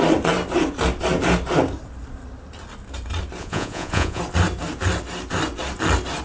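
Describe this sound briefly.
A 6-inch Japanese-style flush-cut pull saw cutting through a small wooden dowel in quick, rasping strokes.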